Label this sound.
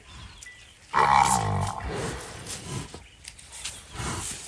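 rhino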